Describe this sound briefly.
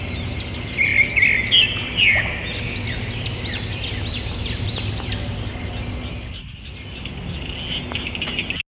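Small birds chirping: quick, high, repeated chirps in several louder bouts over a faint steady outdoor background.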